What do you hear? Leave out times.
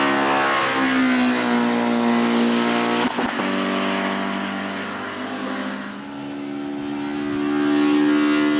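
An Opel Kadett C hillclimb race car's engine at full throttle, loud and revving hard. Its pitch climbs and falls back again and again as the car drives up the course.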